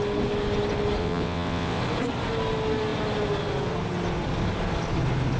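MAN tipper truck's diesel engine running while its hydraulics raise the tipping body, with a steady whine over the engine noise.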